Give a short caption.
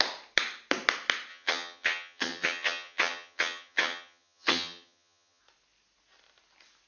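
Tap shoes' metal taps striking a wooden floor in fast, rhythmic runs of steps.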